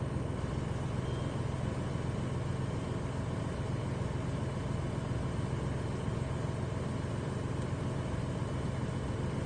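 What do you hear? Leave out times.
An engine running steadily.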